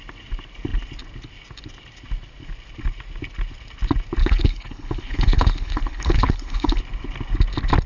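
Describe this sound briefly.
Mountain bike rattling and knocking over a rough dirt trail at speed, with wind rumbling on the microphone.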